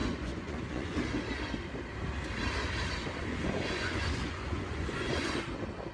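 Huron & Eastern freight train cars rolling past close by, their steel wheels clattering on the rails over a low rumble. The clatter swells in waves about every second and a half and fades near the end.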